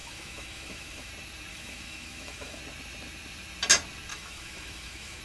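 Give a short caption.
Cookware being handled on a galley gas stove.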